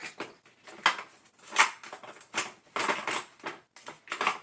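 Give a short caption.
Ice cubes being twisted and cracked loose from a plastic ice cube tray: irregular crackling and snapping, with a few louder cracks.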